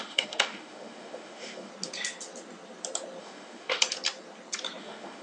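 Typing on a computer keyboard: irregular key clicks in small clusters as a word of about eleven letters is entered.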